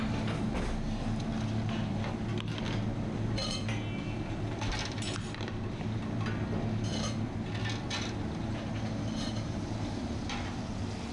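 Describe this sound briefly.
Busy kitchen sound: food sizzling in pans over a steady low hum.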